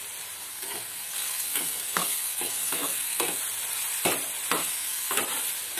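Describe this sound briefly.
Chopped bitter gourd, just added to hot oil in a metal kadai, sizzling steadily as it fries.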